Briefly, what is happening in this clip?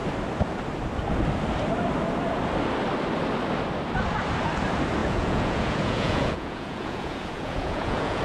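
Surf breaking and washing up a sandy beach.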